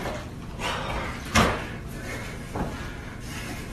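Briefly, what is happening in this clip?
About half a dozen dull thuds and scuffs, spaced irregularly, as feet and hands land on the gym floor during squat thrusts.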